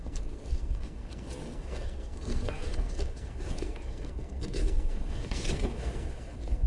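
Five-point harness webbing on a high chair being pulled and slid through its plastic strap adjuster, with scattered small plastic clicks and rustling of the strap and seat cover.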